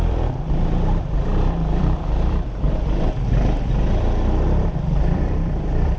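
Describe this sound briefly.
ATV engine running hard as the quad ploughs through a muddy pond.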